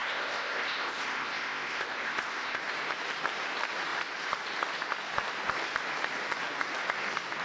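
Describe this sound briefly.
Concert audience applauding, steady and dense, with no let-up.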